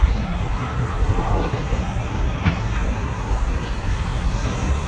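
Wind buffeting the microphone in an open field: a steady low rumble over faint outdoor background, with a few faint brief calls.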